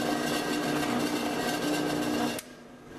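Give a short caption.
Drill press running with a steady motor hum while a center drill spots hole locations in a clamp-body bar.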